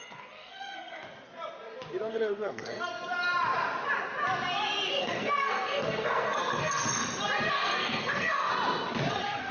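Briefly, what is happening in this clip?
Basketball bouncing on a hardwood gym floor during play, amid shouting and talking from players and spectators that echoes in the large hall.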